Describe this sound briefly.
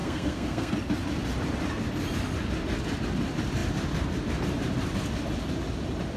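Freight train of autorack cars rolling past at speed: a steady low rumble of steel wheels on rail, with occasional sharp clacks as wheels pass over rail joints.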